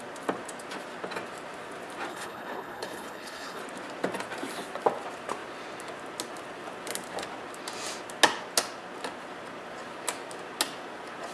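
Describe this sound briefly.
Scattered clicks and short rustles of insulated wires and a roll of electrical tape being handled and wrapped around a wire joint, over a steady background hiss.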